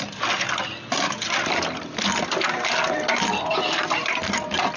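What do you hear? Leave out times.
Cut screw pine fruit pieces being tossed and mixed by hand in a metal bowl: irregular clicks, knocks and scrapes as the pieces hit the bowl and each other.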